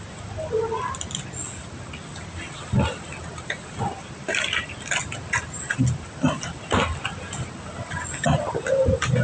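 A baby monkey handling and mouthing a small foil-lined cardboard box: faint, scattered crinkles and clicks. The sharpest click comes about six and a half seconds in, with another near the end. A faint steady high whine runs underneath.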